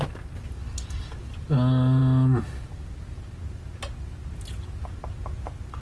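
A man's held, level-pitched 'hmm' lasting just under a second, about two seconds in. A few faint mouth clicks or small ticks come before and after it.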